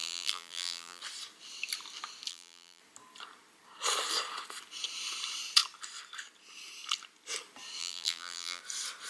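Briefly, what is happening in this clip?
A person eating chicken glass-noodle soup.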